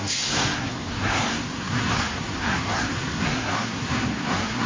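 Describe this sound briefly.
Cable tray roll forming machine running, perforated steel strip feeding through its forming rollers.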